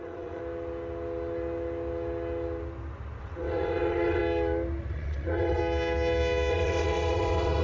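Union Pacific diesel locomotive's multi-note air horn sounding three blasts: a long one, a short one, then a long one, over the low rumble of the approaching train that grows louder as it nears.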